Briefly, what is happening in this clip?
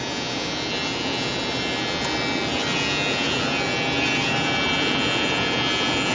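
Wahl Detailer T-blade hair trimmer running with a steady electric buzz while it edges the short hair and sideburn around the ear.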